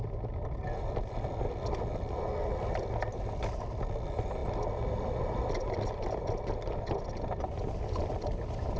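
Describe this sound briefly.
Mountain bike riding fast on a dirt forest trail: a continuous rumble of tyres rolling over earth and leaves, mixed with wind buffeting the microphone, and a few sharp rattles from the bike.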